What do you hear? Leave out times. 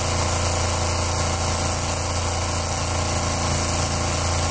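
Inexpensive 24 V DC submersible well pump running steadily under load, pumping against about 30 psi of back pressure, with a steady hum.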